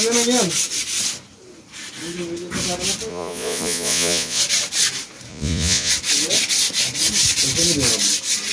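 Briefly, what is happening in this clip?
Doves cooing several times in low calls that rise and fall. Over them, loud scratchy rustling as a dove brushes right against the microphone and the nesting straw.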